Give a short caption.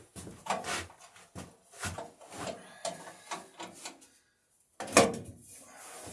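Knocks and clatter from the hinged metal wheel covers of a Dunlap bandsaw being handled and closed.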